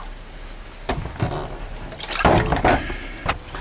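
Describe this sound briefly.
Lith developer sloshing in a darkroom developing tray with a print in it, soft and intermittent.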